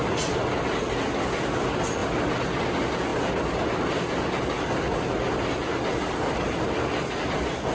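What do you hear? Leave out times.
A New York City subway train running past the platform.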